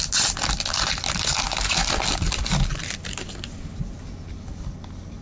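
The foil wrapper of a Panini Mosaic baseball card pack being torn open and crinkled by gloved hands, a dense crackling rustle for about three seconds. After that it dies down to the faint sound of the cards being handled.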